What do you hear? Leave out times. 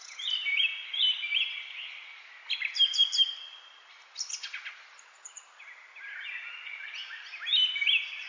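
Birds chirping and singing.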